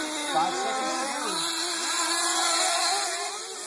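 Several nitro RC truggy engines racing, their high-pitched buzz rising and falling as they rev and back off, overlapping one another. They grow fainter near the end.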